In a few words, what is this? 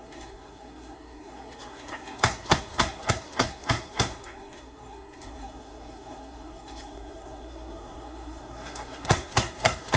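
power hammer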